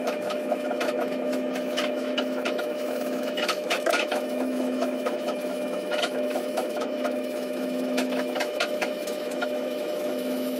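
Pencil scratching on paper in quick strokes and hatching, over a steady hum.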